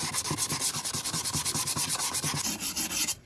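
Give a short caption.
Abrasive sanding on a motorcycle part being restored.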